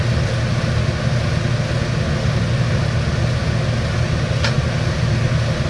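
Steady low mechanical hum, like an engine idling, with one short sharp click about four and a half seconds in as the toilet's plastic pressure-relief cap is fitted.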